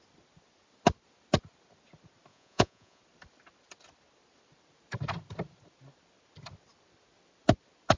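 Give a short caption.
Jarrah firewood being split and handled with an axe: sharp hard-wood knocks at irregular intervals, with three heavier, duller thuds of wood pieces landing.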